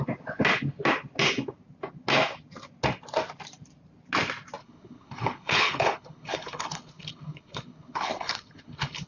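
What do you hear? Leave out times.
Foil-wrapped hockey card packs rustling and clattering as they are handled, taken out of a tin and set down on a glass counter: a string of short, irregular crinkles and taps with brief pauses between.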